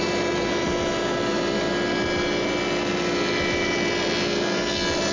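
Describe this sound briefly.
Planer-molder running steadily as its cutterhead mills a pine board.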